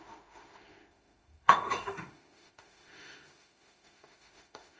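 A sudden loud clink of a hard object knocked about two seconds in, ringing briefly. It is followed by faint scrubbing of a shaving brush working lather onto the face, with small clicks.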